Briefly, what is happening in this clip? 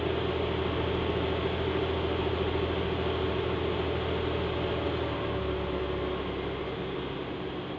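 Orion VII NG transit bus under way, its Cummins ISL diesel engine pulling steadily over road and running noise.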